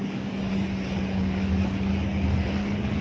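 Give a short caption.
Yamaha WaveRunner jet ski engine running at speed.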